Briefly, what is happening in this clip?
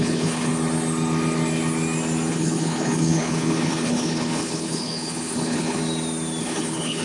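4-axis CNC wood router running: a steady mechanical hum under the spindle's high whine.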